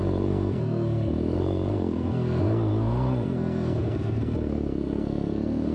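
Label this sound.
pit bike engine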